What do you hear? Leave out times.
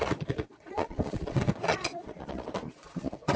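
Dishes and glassware clinking and knocking in a stainless steel sink as they are scrubbed by hand with a sponge, with irregular sharp clinks throughout.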